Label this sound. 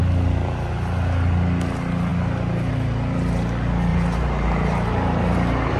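engine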